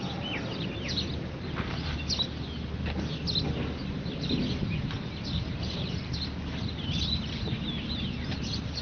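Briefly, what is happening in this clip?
Many small birds chirping faintly and rapidly, over a low steady background rumble.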